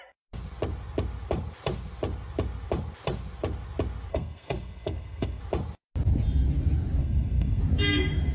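A regular series of sharp knocks, about three a second, over a low rumble, stopping suddenly about six seconds in. After that comes a steady rumbling hiss with one short, high-pitched call near the end.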